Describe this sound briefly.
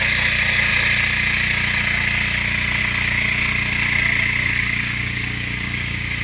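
Fire hose spraying a jet of water with a steady hiss, over a small engine running steadily.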